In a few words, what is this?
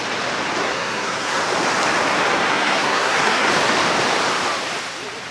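ocean waves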